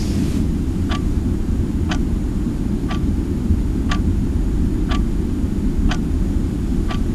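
A clock ticking quietly, about one tick a second, over a low steady room hum.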